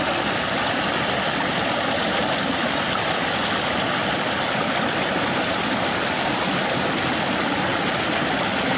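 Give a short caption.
A small stream flowing steadily, its water rushing and splashing.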